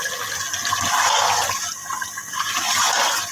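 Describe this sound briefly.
Steel ladle stirring chicken pieces into wet, mashed turnip gravy in a pressure cooker pot: wet sloshing and squelching, with two louder swells.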